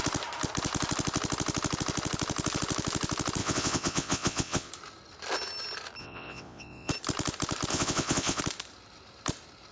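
Dye DSR paintball marker, on compressed air and fitted with a soft-tip bolt and Flex Can, firing rapid strings of shots at roughly a dozen a second. The firing stops for about two seconds around the middle, then comes back for a second string and one last single shot. The setup is one that feels softer and a little quieter.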